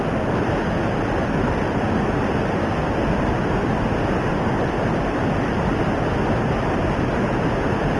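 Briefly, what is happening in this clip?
Steady, unbroken rush of fast-flowing water.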